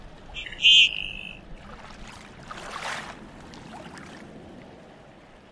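One short, high call from a common goldeneye duck about half a second in, over a steady background wash of open water. A brief rush of noise comes about two and a half seconds in.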